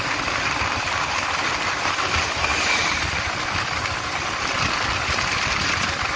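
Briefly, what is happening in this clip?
Small motorcycle riding at speed on the open road: engine running under a steady rush of wind buffeting the microphone.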